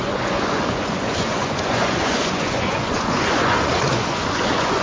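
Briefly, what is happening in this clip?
Rushing whitewater of a river rapid heard from a canoe running it, with wind buffeting the microphone.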